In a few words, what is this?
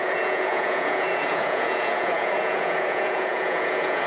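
RC truck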